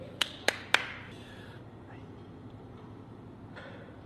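Three sharp hand claps about a quarter second apart within the first second, followed by steady low room noise.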